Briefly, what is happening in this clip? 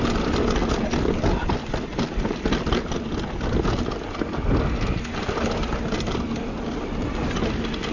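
Mountain bike riding down dirt singletrack: continuous tyre rolling noise with the bike clattering and rattling over bumps and roots.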